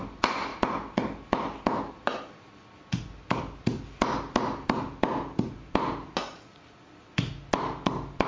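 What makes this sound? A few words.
cleaver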